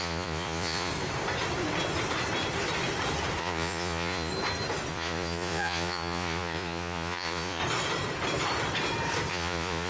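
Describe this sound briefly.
Freight train of covered hopper cars rolling past, steel wheels clacking over rail joints with a steady rumble. A few brief high-pitched wheel squeals come and go.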